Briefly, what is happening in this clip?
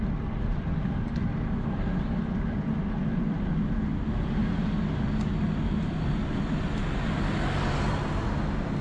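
Street traffic.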